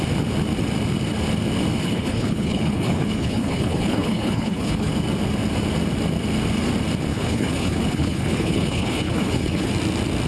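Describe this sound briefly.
Suzuki V-Strom 1000 motorcycle under way, its V-twin engine running beneath a steady rush of wind and road noise.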